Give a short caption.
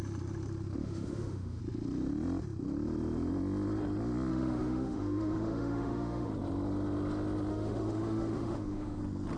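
Honda XR200R's single-cylinder four-stroke engine running loud under load, its pitch repeatedly climbing and dropping as the throttle is worked and gears change. A few sharp knocks and rattles come through.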